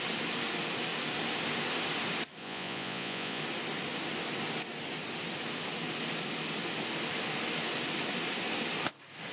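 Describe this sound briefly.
Steady rushing air noise of an indoor shooting range's ventilation, broken by several sharp gunshot cracks.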